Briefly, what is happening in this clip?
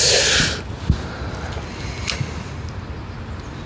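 Handling noise from an angler's fishing tackle.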